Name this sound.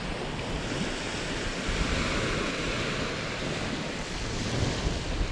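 sea waves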